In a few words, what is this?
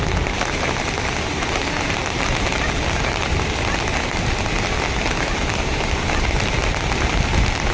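river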